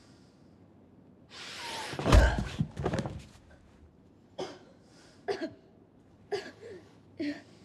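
A rustle and a heavy thump, then four sharp strokes about a second apart, each followed by a short gasp: a cane striking someone who stifles her cries.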